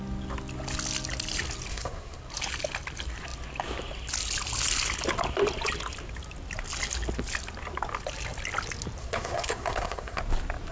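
Hands scraping and scooping loose sandy soil and gravel, grains trickling and rattling in uneven bursts with a few sharper clicks of small stones.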